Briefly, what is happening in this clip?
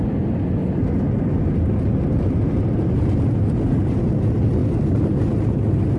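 Airliner cabin noise during landing: a loud, steady low rumble of the jet engines and rushing air as the plane comes down onto the runway and rolls along it.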